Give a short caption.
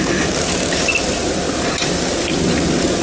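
Steady low outdoor background rumble with a few sharp clicks.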